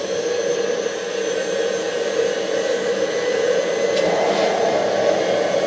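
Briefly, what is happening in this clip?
Homemade jet engine spooling up on a test run: a rushing roar that grows steadily louder, with a faint whine slowly rising in pitch.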